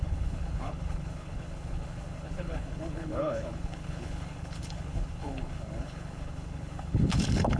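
Wind buffeting the microphone, a steady low rumble, with distant men's voices talking faintly now and then. Near the end the rumble swells into a louder burst with crackle.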